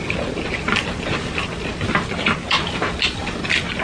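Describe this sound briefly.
Close-miked eating: chewing and crunching of breaded fried pork cutlet and lettuce salad, a steady run of small irregular crackles, with the odd click of utensils.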